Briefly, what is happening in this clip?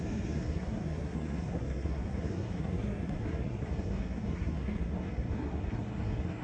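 Jet airliner engines running steadily as a Boeing 737 moves along the runway: an even rumble with a faint whine above it.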